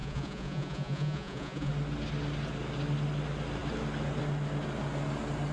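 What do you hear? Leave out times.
Ariens Ikon zero-turn mower's engine running steadily at mowing speed with the blades engaged, cutting grass.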